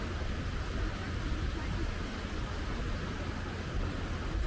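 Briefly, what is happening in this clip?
Wind buffeting the microphone as a low, uneven rumble, over a steady hiss of small sea waves breaking on the beach.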